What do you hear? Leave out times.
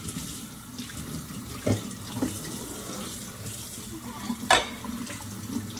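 Kitchen faucet running steadily onto a plate being rinsed in a stainless steel sink.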